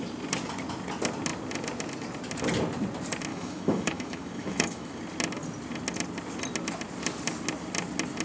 Poznan, Piatkowo, Sobieskiego tram loop - restless window
a rattling window in a tram car